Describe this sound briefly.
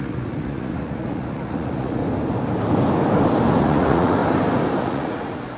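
Ocean surf on a sandy beach: a wave breaks and its foam washes up the shore.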